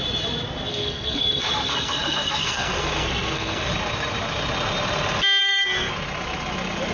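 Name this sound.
vehicle horn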